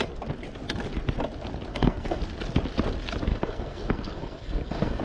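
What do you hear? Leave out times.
Kross Esker 2.0 gravel bike riding over rough ground.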